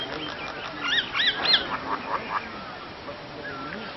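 Birds chirping and calling, with a quick run of three louder, arched calls a little over a second in.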